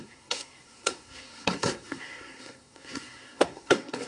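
About half a dozen short, sharp clicks and knocks of a refrigerator door and drawer being handled.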